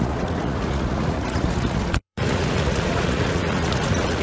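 River water rushing and lapping steadily, with wind on the microphone. It cuts out for a moment about two seconds in.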